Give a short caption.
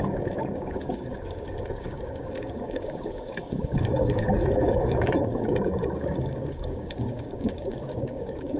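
Underwater sound heard through a camera housing.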